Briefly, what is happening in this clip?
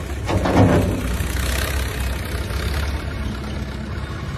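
Backhoe loader's diesel engine working as the front bucket dumps and scoops soil.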